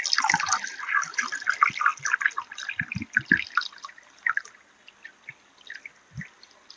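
Water poured from a plastic jug splashing into a plastic flower pot that is filling up. The splashing fades after about four seconds to scattered drips.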